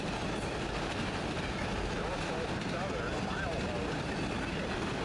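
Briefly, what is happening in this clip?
Enclosed autorack freight cars rolling past close by: a steady, unbroken rumble of steel wheels on the rails.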